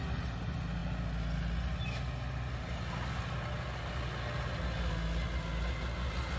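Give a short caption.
Diesel engine of a small crawler bulldozer running under load as it pushes red earth.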